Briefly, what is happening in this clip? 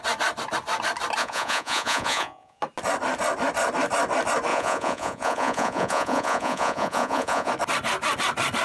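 Brass-backed backsaw cutting into a wooden block by hand, in quick back-and-forth strokes with a few short pauses.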